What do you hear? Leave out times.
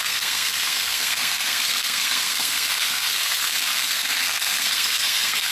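Pieces of fermented fish deep-frying in a wok of hot oil: a steady sizzle as they are turned.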